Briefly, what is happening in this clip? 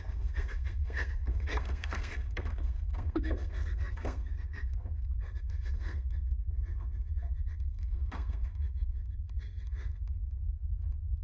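A person panting heavily, with scattered knocks and scuffs, over a steady low rumble.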